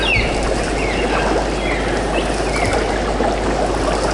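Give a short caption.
River water trickling and lapping.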